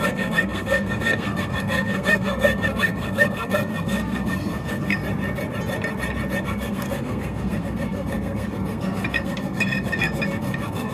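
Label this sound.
hand saw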